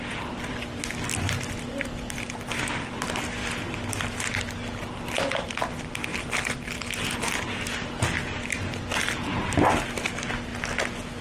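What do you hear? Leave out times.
Thick pink slime being squeezed and kneaded by hand around a balloon, giving irregular sticky clicks and crackles.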